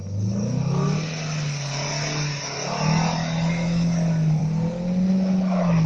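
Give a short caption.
Lancia Dedra Integrale estate's engine revving up and held at high revs, pitch swinging a little, as the car slides sideways on snow.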